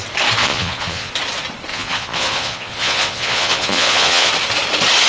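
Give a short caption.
Wrapping paper rustling and tearing in repeated crackly bursts as a present is unwrapped.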